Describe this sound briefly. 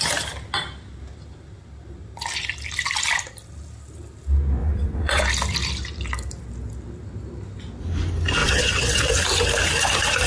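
Kitchen utensils clinking and scraping against dishes as ingredients are stirred and mixed, in several stretches broken by short pauses, with a few sharp clinks.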